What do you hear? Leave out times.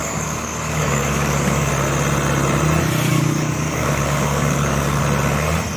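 Fiat 640 tractor's four-cylinder diesel engine labouring under heavy load as it pulls a heavily loaded sugarcane trailer.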